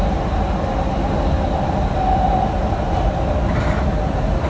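Doha Metro train running at speed, heard from inside the front car: a steady low rumble of wheels and running gear under a constant hum, which swells slightly about halfway through.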